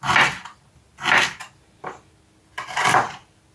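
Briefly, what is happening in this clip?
Chef's knife cutting ginger on a wooden chopping board.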